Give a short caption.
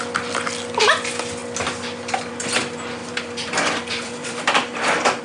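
Scattered light clicks, taps and knocks of kitchen handling over a steady low hum.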